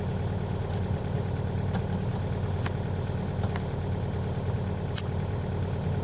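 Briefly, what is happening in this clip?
An engine idling steadily, a constant low hum, with a few short sharp clicks scattered through it.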